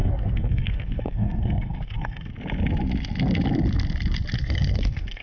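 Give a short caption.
Underwater sound picked up by a diving camera: a muffled rushing and gurgling of water with a dense, steady crackle of short clicks.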